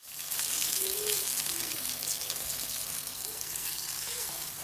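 Corn-flour-coated whiting fillets sizzling in hot oil: a dense, steady crackle that starts about a quarter second in. A single sharp click comes near the end.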